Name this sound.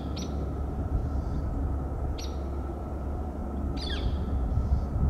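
northern flicker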